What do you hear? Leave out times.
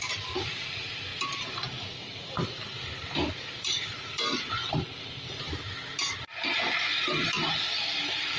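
A spatula scraping and knocking irregularly against a wok as chicken, jackfruit and potato are stirred, over a steady sizzle of the pieces frying down in spices with a little water.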